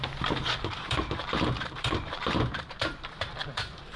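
Hockey pucks hitting a hard LINE-X-coated surface, a run of sharp, irregular knocks about two or three a second.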